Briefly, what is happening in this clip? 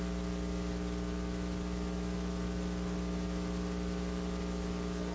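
Steady electrical mains hum: a low buzz with a stack of overtones and a faint high-pitched whine above it.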